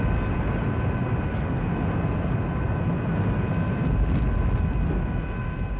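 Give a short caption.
Sustained deep roar of an explosion, slowed and drawn out, with faint steady whistling tones above it.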